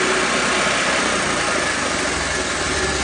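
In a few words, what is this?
golf cart engine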